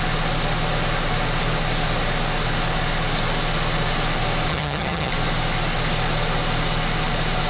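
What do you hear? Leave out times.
A steady hum with an even hiss from a running machine, unchanging throughout, with no other sound standing out.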